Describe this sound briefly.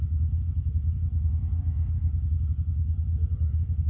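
Side-by-side UTV engine idling: a steady low rumble with a fast, even pulse.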